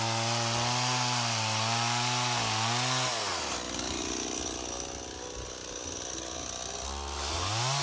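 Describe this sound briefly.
Stihl two-stroke chainsaw ripping lengthwise through a cedar log. Its engine speed sags under the load and picks back up over and over, the mark of a saw the owner says is not really meant for this work.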